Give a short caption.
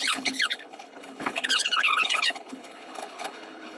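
A baby fussing.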